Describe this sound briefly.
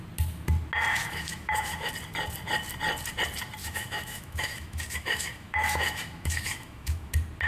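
Stone pestle (ulekan) grinding on a flat stone mortar (cobek), crushing spices into a paste: gritty scraping broken by irregular stone-on-stone knocks that ring briefly.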